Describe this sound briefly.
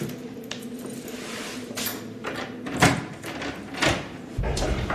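Scattered clicks and knocks, a door or objects being handled in a small room, with a few sharper knocks among them.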